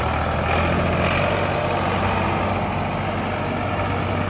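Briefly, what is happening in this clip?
Three-cylinder Ford diesel tractor engine running hard under load while pulling a heavily loaded sugarcane trolley, its note shifting a few times.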